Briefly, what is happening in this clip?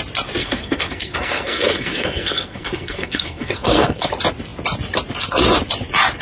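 Close eating noises: wet lip smacks, slurps and chewing as kiwifruit is peeled and eaten and a drink is spooned from a cup. A steady run of short clicky mouth sounds.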